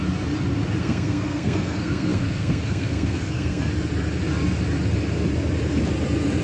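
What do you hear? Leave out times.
Pakistan Railways passenger coaches rolling past at close range: a steady low rumble with rapid wheel clicks over the rail joints.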